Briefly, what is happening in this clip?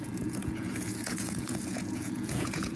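Hands working at DVD packaging: scattered crackles, clicks and rustles of the wrapping being handled and pulled at, over a steady low rumble.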